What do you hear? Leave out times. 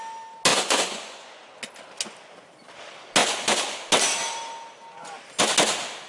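A 9mm Glock 34 pistol fired in rapid succession through a practical-shooting stage, about twenty shots, mostly in quick pairs, with short pauses between strings.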